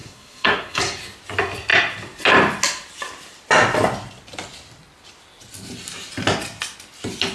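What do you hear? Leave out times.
Juniper slabs and boards being handled and laid down on a wooden bench.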